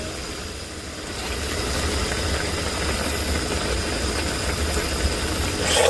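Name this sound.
gas stove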